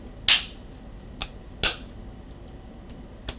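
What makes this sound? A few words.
click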